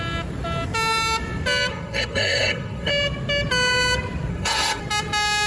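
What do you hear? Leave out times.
Bus's Basuri telolet horn playing a tune of quick tooting notes, one after another at changing pitches, over the low rumble of traffic and motorbikes.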